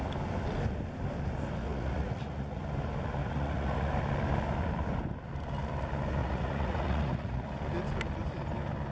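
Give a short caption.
A boat's engine runs with a steady low drone, mixed with wind and water noise.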